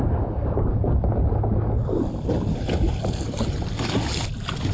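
Fishing boat under way at trolling speed: steady motor hum and rumble with wind buffeting the microphone. About two seconds in, a hiss of water rushing along the hull comes up.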